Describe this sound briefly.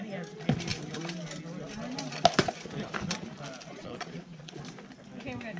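Sharp knocks of rattan weapons striking shields and armour in armoured combat.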